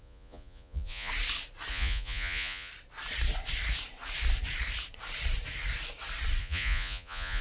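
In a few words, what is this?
lint roller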